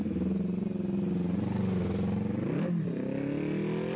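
Kawasaki Ninja 250 FI motorcycle engine revving loudly as the bike accelerates away. Its pitch holds steady, drops briefly about three seconds in, then climbs again.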